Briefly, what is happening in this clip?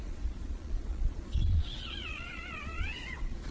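Golden retriever puppy whining: two short high whines.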